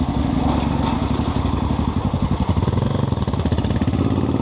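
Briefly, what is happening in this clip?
Enduro dirt-bike engine running under way, rising and falling in pitch and loudness with the throttle, heard from a helmet-mounted camera.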